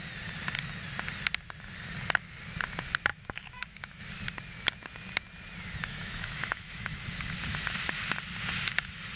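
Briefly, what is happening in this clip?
Storm wind buffeting the microphone in a heavy, steady rumble, with raindrops striking the camera in sharp, irregular clicks.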